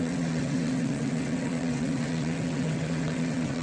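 Steady low hum of a small electric motor aboard a bass boat, two low tones together, cutting off abruptly near the end.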